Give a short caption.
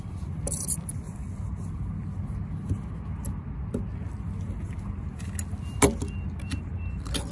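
Old-design hand-held can opener biting and levering its way around the rim of a small tin can.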